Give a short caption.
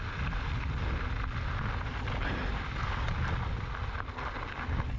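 Wind buffeting the microphone of a mountain bike rider on the move, with a heavy low rumble and tyre noise from the trail. Scattered sharp knocks as the bike rattles over rough ground.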